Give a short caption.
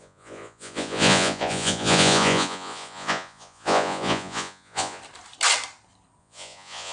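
A cardboard toy box with a clear plastic window being handled and opened.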